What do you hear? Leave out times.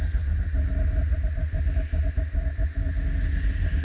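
Two-seater go-kart's 270 cc engine running under way, heard onboard with a heavy low rumble.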